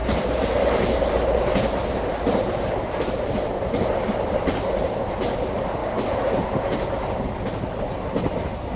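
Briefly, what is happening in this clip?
Train running along the track.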